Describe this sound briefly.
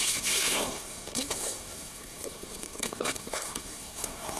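A steel spatula scraping and clinking against a large metal cooking pot as boiled noodles are stirred and tossed into a fried egg and onion mixture.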